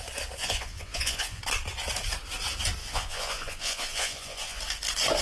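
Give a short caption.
Cardboard battery box being pried open by hand, its flaps scraping and creasing in a dense run of crackles and rubs.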